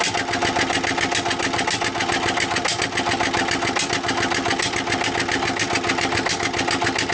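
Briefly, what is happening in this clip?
Petter AVA1 single-cylinder air-cooled diesel stationary engine running with an even beat.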